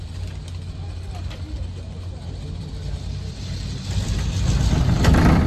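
Low rumble and wind noise inside a descending cable car cabin with its window open, swelling louder near the end.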